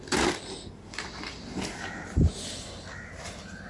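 Folded cotton sarees being handled and lifted off a sheet-covered table: a brief rustle about half a second in, a few small ticks, and a soft low thump a little after two seconds, all faint.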